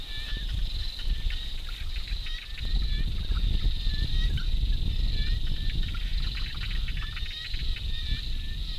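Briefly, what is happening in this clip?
Insects trilling steadily in a high, continuous chorus, with short repeated chirps and fine ticking mixed in, over a strong low rumble.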